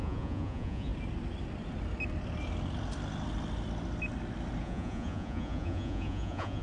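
Steady low outdoor background rumble, with a few short high chirps scattered through it and a quick run of chirps near the end.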